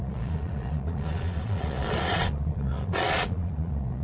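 A person blowing into a handheld ball-in-tube wind meter: one long breath of about a second that grows stronger, then a short, sharp puff near the end.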